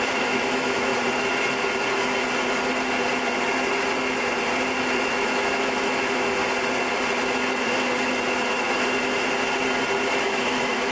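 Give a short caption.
Steady drone of a Short Tucano's turboprop engine and propeller in flight: a constant hum with several held tones over a broad rushing noise.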